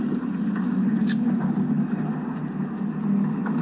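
A steady low mechanical drone that holds the same pitch throughout, with a brief tick just over a second in.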